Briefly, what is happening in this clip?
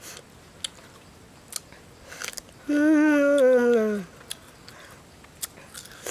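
A boy chewing crisp guava with scattered crunching clicks.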